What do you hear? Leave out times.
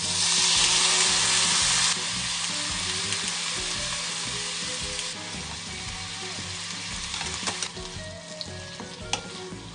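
Food sizzling in a hot frying pan as it is stir-fried, with occasional light clicks.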